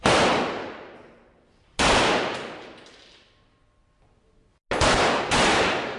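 Four 9mm pistol shots, each ringing on in an echo that fades over about a second and a half. The first two are about two seconds apart; the last two come close together, about half a second apart.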